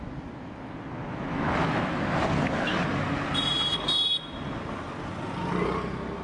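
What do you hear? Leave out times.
City street traffic: vehicles passing, their noise swelling and fading several times.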